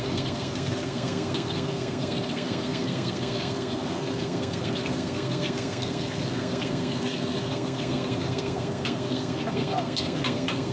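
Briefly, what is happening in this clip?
Battered chicken pieces deep-frying in a wok of hot oil: a steady sizzle with scattered small crackles, over a steady low hum.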